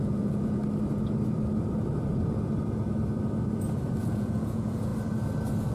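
Engine and tyre noise heard inside a moving pickup's cab on a snow-covered road: a steady rumble with a constant low hum.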